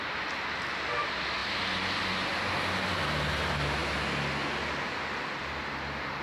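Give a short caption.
Continuous road traffic noise from a highway.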